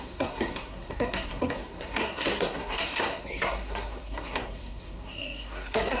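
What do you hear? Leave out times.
Mice scrambling in a wire-mesh cage inside a plastic water-bottle trap.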